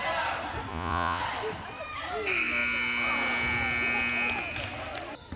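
Gymnasium scoreboard buzzer sounding once, a steady tone held for about two seconds midway through, over spectators' voices and a basketball bouncing on the hardwood.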